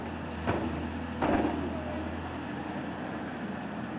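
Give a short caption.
Amphibious excavator's diesel engine running steadily at work.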